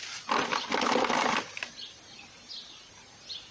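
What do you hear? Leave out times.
A small trapped bird fluttering its wings against the inside of a plastic PET-bottle trap.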